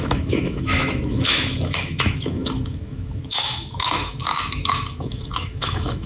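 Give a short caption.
Close-up eating sounds from a seafood boil: wet chewing and lip smacking.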